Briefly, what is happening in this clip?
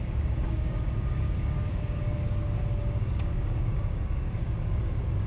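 Cessna 172's engine and propeller running, heard from inside the cabin as a steady low rumble with a faint tone slowly falling in pitch.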